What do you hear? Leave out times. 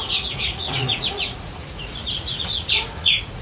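Four-week-old chicks peeping in quick runs of short, high-pitched chirps, with a few short thumps of a chick flapping in the hands.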